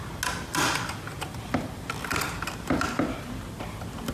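Light, irregular clicks and taps of a small screwdriver and the router's circuit board being handled while screws are taken out, about eight sharp ticks in all.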